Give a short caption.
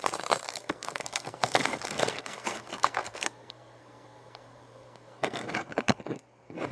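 Clear plastic wrapping crinkling and rustling as it is handled, in uneven bursts through most of the stretch.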